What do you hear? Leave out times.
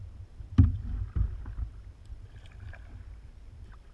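Plastic sit-on-top kayak being paddled over calm water: irregular low thumps and knocks through the hull, often in pairs, over faint splashing and lapping water.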